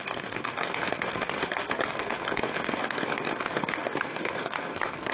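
Crowd applauding, with one set of close, sharp claps standing out about three times a second.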